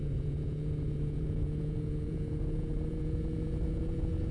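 Motorcycle engine running at a steady cruise, its note holding one even pitch, with heavy wind rush on the microphone.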